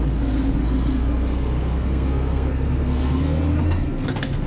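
Massey Ferguson 8210 tractor's diesel engine running steadily at working speed while pulling a disc harrow, with a steady low hum. A few short clicks come about four seconds in, as the low part of the engine note shifts slightly.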